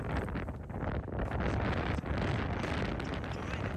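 Wind buffeting the microphone, a loud rumbling gust that builds through the middle and eases near the end.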